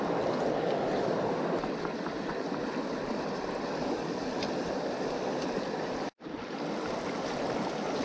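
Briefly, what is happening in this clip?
River water rushing over a shallow rocky riffle.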